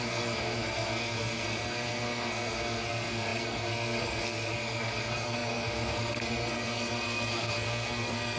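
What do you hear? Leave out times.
Multirotor drone hovering close by: its motors and propellers give a steady buzzing hum made of many even tones, holding pitch throughout.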